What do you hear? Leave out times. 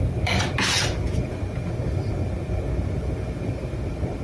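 Palette knife dragging thick acrylic paint across canvas.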